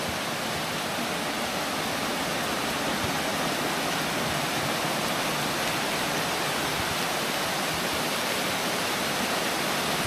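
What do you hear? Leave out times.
Creek waterfall swollen by heavy rain: a steady rush of falling and splashing water, growing slightly louder as it gets nearer.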